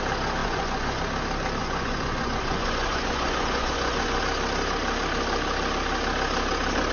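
SsangYong Musso's 2.9-litre turbo diesel (OM603 type) idling steadily with the bonnet open.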